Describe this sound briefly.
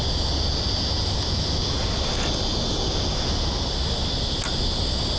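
A steady, high-pitched chorus of insects.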